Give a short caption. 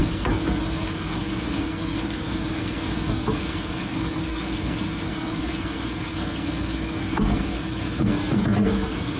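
Shrimp frying in a pan on a gas stove with a faint steady sizzle over a low hum, broken by scattered knocks and clatters of pans and utensils.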